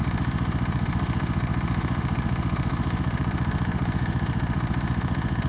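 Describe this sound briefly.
Small engine running steadily at a constant speed, the engine-driven water pump that drains the fishpond.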